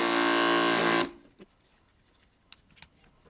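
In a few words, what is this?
beard trimmer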